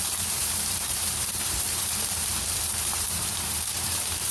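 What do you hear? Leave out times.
Egg-battered pollack fillets sizzling steadily in oil in a flat pan. A few brief knocks sound over it.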